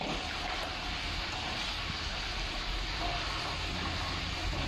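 Steady hissing noise with a low hum beneath, and two light knocks in the first second.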